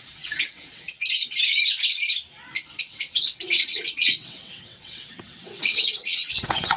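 Lovebirds chattering in three bursts of shrill, rapid chirps, mixed with wings flapping.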